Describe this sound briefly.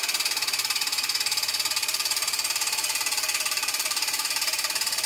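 Homemade model steam engine with a Mamod oscillating cylinder running fast on live steam: a rapid, even rattle of exhaust beats with steady steam hiss.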